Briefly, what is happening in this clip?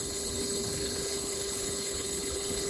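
2019 Mitsubishi Hyper-Heat ductless heat pump starting up in heat mode and ramping up power.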